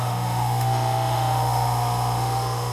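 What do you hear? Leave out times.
Capsule espresso machine's pump running with a steady hum while it brews a cup.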